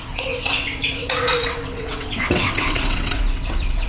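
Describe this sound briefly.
Metal spoon clinking and scraping against a bowl and a plate of rice as soto is scraped out.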